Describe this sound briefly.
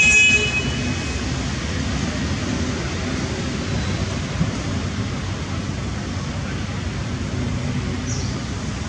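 Vehicle horns tooting in six short blasts.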